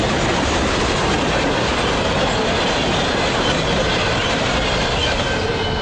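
Freight train's tank cars rolling past at speed, a steady loud rumble with wheels clattering over the rail joints.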